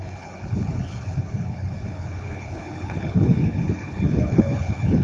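Hydraulic crawler excavator's diesel engine working under load as it swings a bucket of sand over to a dump truck and tips it in, with a faint steady high whine; the rumble grows louder about three seconds in.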